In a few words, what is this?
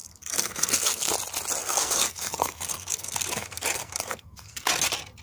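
foil wrapper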